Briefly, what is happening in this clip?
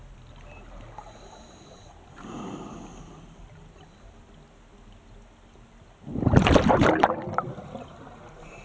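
Scuba diver breathing underwater through a regulator.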